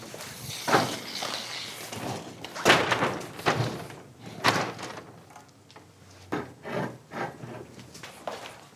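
Props being handled: a series of knocks and thumps with rustling as a large white board and a small desk lamp are carried in and set down.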